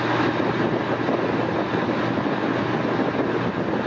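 Airfield crash rescue fire truck's engine running steadily with a low hum, mixed with wind on the microphone.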